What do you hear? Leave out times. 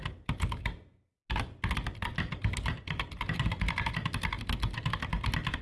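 Continuous typing on a custom 60% mechanical keyboard with Zealios 67g tactile switches, tall SA keycaps and an aluminium case and plate.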